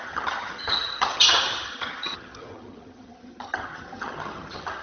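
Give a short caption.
Table tennis rallies: the celluloid ball clicking off bats and table in quick alternation.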